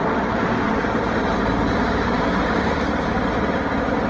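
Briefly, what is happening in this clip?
Large single-rotor heavy-lift helicopter flying overhead with a load slung on a long line, its rotor and engines making a steady, continuous sound.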